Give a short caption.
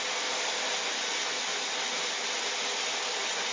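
Steady hiss of a water jet from a hose spray nozzle striking an emulsion-coated screen-printing screen, washing the unexposed emulsion out to open the stencil.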